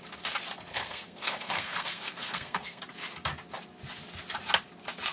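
Rustling and crinkling of a cutting machine's white protective packing wrap as it is pulled off and bunched up by hand: a steady run of irregular crackles and scrunches.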